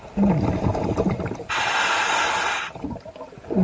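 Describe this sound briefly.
Scuba diver breathing through a regulator underwater.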